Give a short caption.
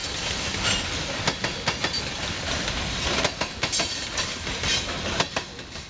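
Loaded covered hopper cars of a grain train rolling past, the wheels clacking irregularly over the rail joints.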